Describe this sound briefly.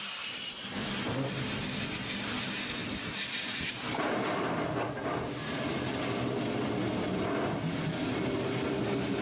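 Steam locomotive hissing steam as its driving wheels and side rods turn slowly.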